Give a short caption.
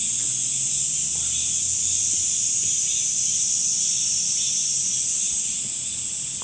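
Chorus of summer insects: a dense, steady high-pitched buzz that holds without a break.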